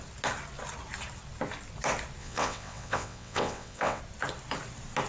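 A spoon clicking and scraping against a glass bowl while stirring powdered sugar into thick strained curd, about two light clicks a second.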